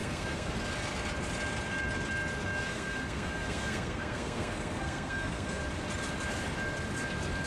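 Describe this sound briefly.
Norfolk Southern mixed freight train's cars rolling past at a grade crossing: a steady loud rumble and clatter of steel wheels on rail. A high, steady squeal runs through most of it.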